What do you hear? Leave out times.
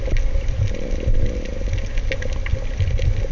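Muffled underwater sound picked up by an action camera in its waterproof housing as a freediver swims down: low rumbling water movement with scattered faint clicks and a faint steady hum.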